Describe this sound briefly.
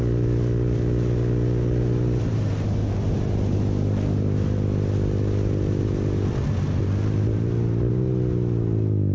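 Yamaha MT-15's 155 cc single-cylinder engine through an aftermarket Akrapovic exhaust, heard from the rider's seat with wind rushing on the microphone.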